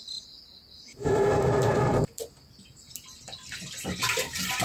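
Water poured from a plastic bottle into a metal cooking pot, splashing over the last two seconds or so. About a second in, a loud held pitched call sounds for about a second.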